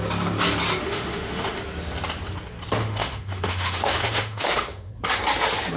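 Cardboard figure box being opened and handled: paperboard flaps rustling and sliding, with a few sharp taps and scrapes as the inner cardboard box is pulled out.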